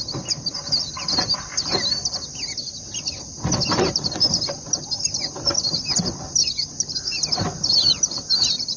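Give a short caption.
Common myna nestlings begging: a rapid, continual stream of thin, high squeaks over a steady high hiss.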